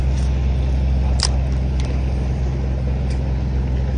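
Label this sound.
machine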